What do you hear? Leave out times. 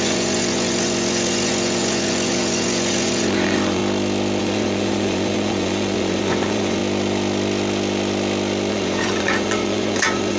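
Blower of a home-built hot-air soldering gun running steadily: a motor hum with the hiss of the air stream.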